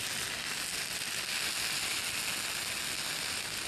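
Small pan of noodles and vegetables sizzling steadily over campfire coals.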